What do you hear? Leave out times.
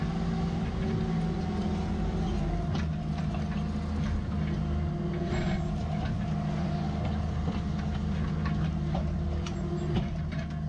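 Cat 305.5E mini excavator's diesel engine running steadily under load.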